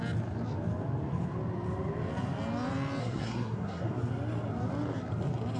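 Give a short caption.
Drift car's engine revving up and down over and over, its pitch sweeping up and down as the throttle is worked through the slide, with tyres squealing. A steady low drone runs underneath.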